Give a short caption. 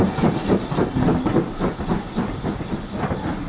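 BR Standard Class 4MT 2-6-4 tank locomotive passing close by.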